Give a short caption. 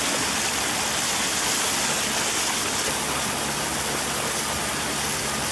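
A sailboat's auxiliary engine running steadily while motoring, a low drone under a steady hiss.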